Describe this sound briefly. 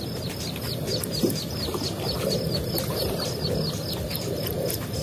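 Outdoor waterside ambience.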